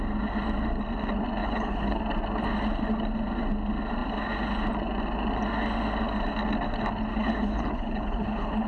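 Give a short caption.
A 50cc four-stroke motorized bicycle engine runs steadily while the bike is ridden over rough grass ground. There are a few short knocks from bumps along the way.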